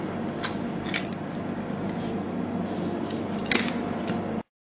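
Hands handling a BOSS PH-3 guitar pedal during disassembly: faint clicks and scrapes of the metal enclosure and circuit board being moved, with a louder scrape about three and a half seconds in. The sound drops out briefly near the end.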